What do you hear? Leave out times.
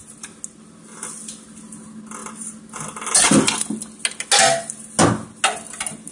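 Steel pry bar clanking against the front CV axle and transaxle case while levering the axle's inner end out.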